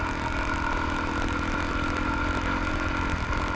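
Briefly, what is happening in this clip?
Dual-sport motorcycle engine running while riding a gravel dirt road, heard from on the bike. The engine note steps down and back up several times with throttle and gear changes, over a constant low rumble.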